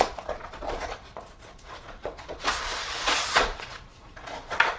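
Rustling and crinkling of clear plastic packaging as a kit box is opened and its bagged contents are pulled out, loudest for about a second midway, with a few light clicks and taps of parts being handled.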